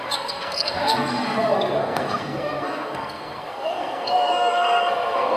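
Basketball game in a gym: the ball bouncing on the hardwood floor, short high squeaks about half a second in, and players' and spectators' voices echoing in the hall.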